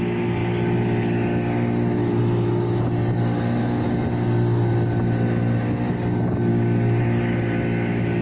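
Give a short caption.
Outboard motor of a small wooden fishing boat running steadily under way through rough sea.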